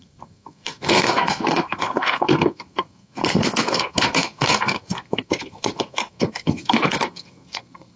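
Clear plastic packaging crinkling and crackling as it is pulled by hand and peeled off the glue that holds it to the box, in three bursts with short pauses between.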